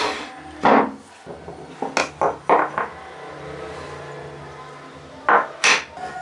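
Carved wooden parts knocking and scraping on a wooden workbench. A scrape as the wooden body slides across the bench at the start, then a sharp knock just under a second in. A few light taps follow around two to three seconds, and two more knocks come near the end as a turned wooden piece is fitted into the body.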